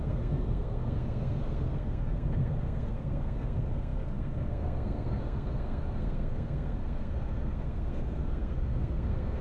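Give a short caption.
Heavy rigid truck's diesel engine and road noise heard from inside the cab while driving: a loud, steady low drone whose note shifts a few times.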